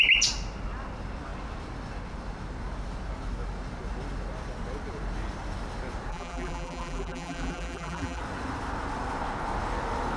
berlin, maybachufer - night bird
night bird aside the street, unimpressed by cars and pedestrians.